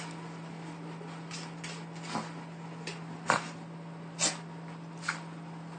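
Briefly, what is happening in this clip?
A wet Maltese rolling, squirming and rubbing himself on a towel on a hardwood floor: scattered short rustles and thumps of body, paws and claws against the towel and floor.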